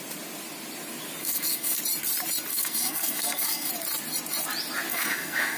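Small rui fish being scaled against the upright blade of a bonti, the floor-mounted Bengali cutting blade. Starting about a second in, it makes a quick series of short rasping scrapes, several a second, as scales flake off.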